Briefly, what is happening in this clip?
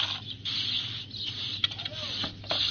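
Steel trowel scraping and tapping wet mortar onto hollow concrete blocks in short, repeated strokes. Birds chirp continuously in the background.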